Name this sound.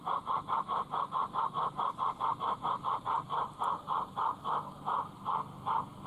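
model locomotive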